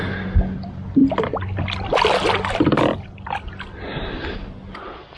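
A released golden perch splashing into the lake, a loud burst of splashing lasting about a second from roughly one and a half seconds in, with smaller water sounds and knocks around it.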